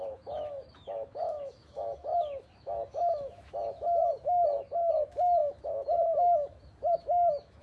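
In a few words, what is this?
dove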